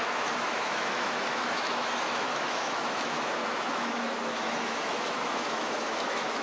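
O scale model freight train rolling along the layout track: a steady rolling noise of wheels on rail, with a faint hum.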